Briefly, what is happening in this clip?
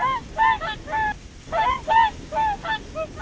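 A flock of whooper swans calling.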